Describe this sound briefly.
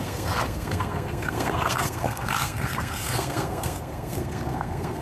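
English bulldog puppy and adult English bulldog play-biting, the puppy mouthing and gnawing on the older dog's face: irregular mouthing noises with short clicks.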